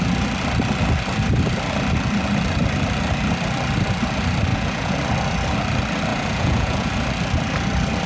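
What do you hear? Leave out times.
Small boat's outboard motor running steadily, pushing the boat slowly through the water.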